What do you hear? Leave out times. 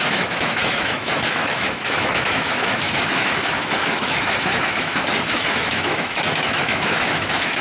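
Hailstorm: hailstones and rain pelting down, a loud, dense, steady clatter of countless small impacts.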